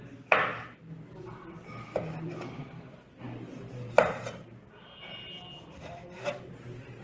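Chef's knife slicing through a red vegetable on a wooden cutting board: soft cutting strokes, with four sharp knocks where the blade strikes the board, spaced a second and a half to two seconds apart.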